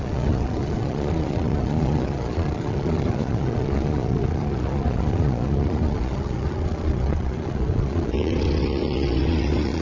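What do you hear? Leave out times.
Engines of a motorized racing boat running at high throttle, a loud steady drone with rushing water and wind.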